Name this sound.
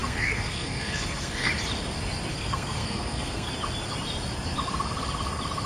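bird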